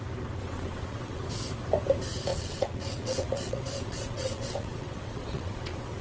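Aerosol can of candle release spray hissing as it is sprayed into a candle mold: a short spray, then a longer one, then several quick short puffs.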